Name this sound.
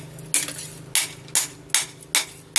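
hammer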